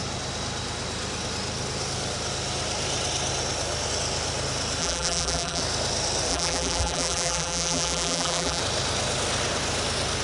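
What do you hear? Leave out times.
Diesel-electric freight locomotives approaching under power, their engines a steady low drone that grows gradually louder as they come closer.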